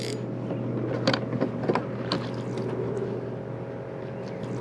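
A few short, sharp clicks and knocks from handling a Penn Battle II spinning reel and fishing rod, the loudest about a second in, over a steady low mechanical hum.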